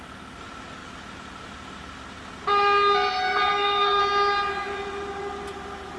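Train horn sounding one long single-pitched blast about two and a half seconds in, loud for around two seconds and then fading away, from a train approaching the level crossing.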